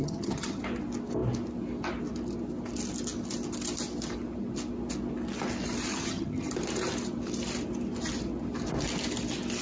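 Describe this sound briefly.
Plastic cling wrap crinkling and crackling as it is stretched over a metal baking pan and pressed down around the rim.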